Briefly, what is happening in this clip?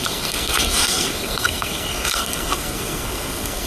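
Kitchen knife cutting a red bell pepper into strips on a wooden board, each stroke giving a sharp click as the blade meets the wood, spaced irregularly.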